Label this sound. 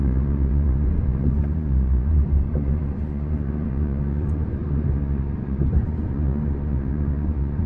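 car interior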